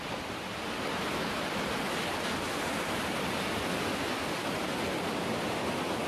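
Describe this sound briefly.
Ocean surf breaking and washing up a sandy beach: a steady rushing noise that does not let up.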